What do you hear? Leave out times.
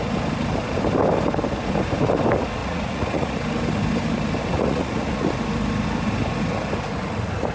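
Golf cart driving along a paved street: steady motor and tyre noise, with wind buffeting the microphone in gusts.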